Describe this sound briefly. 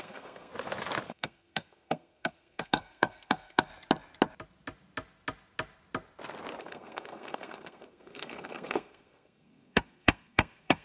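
Hand work on wood: bouts of rough scraping and rasping alternate with sharp knocks.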